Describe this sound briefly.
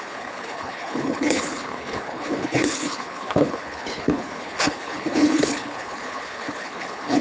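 Kitchen utensils and steel vessels being handled: irregular knocks and clinks, some with a short metallic ring.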